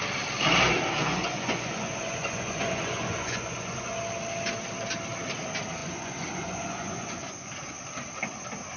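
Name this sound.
truck engine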